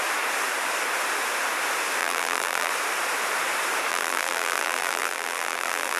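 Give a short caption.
The East Lyn River rushing down a small waterfall and over boulders: a loud, steady rush of falling water.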